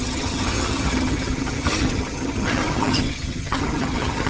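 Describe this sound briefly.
Mountain bike descending a dirt flow trail at speed: wind rushing and buffeting on the camera microphone over the rolling noise of knobby tyres on dirt, with short rattles and knocks from the bike over bumps now and then.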